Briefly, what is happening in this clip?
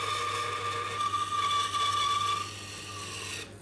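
Bandsaw cutting through a hardwood table-leg blank.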